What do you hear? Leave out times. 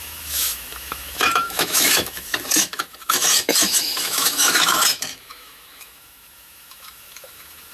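Handling noise: hands rubbing, scraping and tapping on plastic and metal parts, in several bursts of scraping with sharp clicks and quiet gaps between.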